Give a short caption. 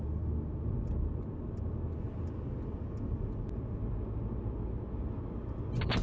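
Steady low road and engine rumble heard from inside a car driving at highway speed.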